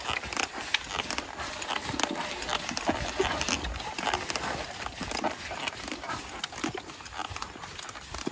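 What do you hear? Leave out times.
Horse's hooves moving over the ground: a run of light, irregular thuds and clicks.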